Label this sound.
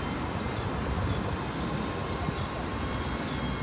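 model jet engine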